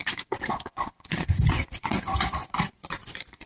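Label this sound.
footsteps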